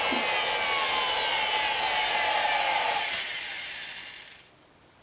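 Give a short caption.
Router spindle of a homemade CNC router winding down after switch-off.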